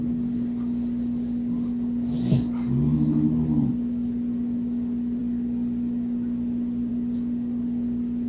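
Pet dogs at play: one gives a single low-pitched vocal sound, about a second long, some two and a half seconds in, over a steady low hum.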